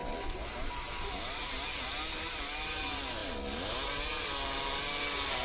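Chainsaw cutting through a fallen tree trunk. Its engine pitch sags and recovers repeatedly as the bar loads in the wood, bogging down deepest a little past halfway.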